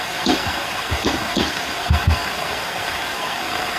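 A handful of faint, irregular clicks from computer keys and mouse buttons over near silence.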